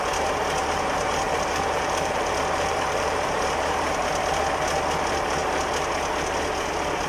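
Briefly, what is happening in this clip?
Caterpillar 3408 V8 diesel engine running.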